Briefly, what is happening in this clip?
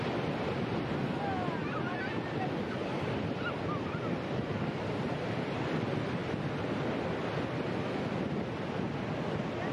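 Niagara Falls' Horseshoe Falls: a steady, unbroken rush of water plunging into the gorge.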